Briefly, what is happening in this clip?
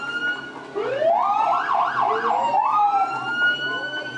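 Fire truck sirens sounding.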